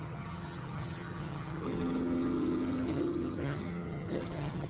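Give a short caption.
Honda CRF250R dirt bike's four-stroke single-cylinder engine, ridden hard: it revs up and down over and over as the bike accelerates and slows. Several times the throttle is cut off suddenly for a moment before it picks up again.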